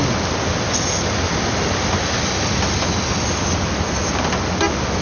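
Steady rushing noise of heavy rain and muddy floodwater running across a road, with a brief louder hiss about a second in and a short knock near the end.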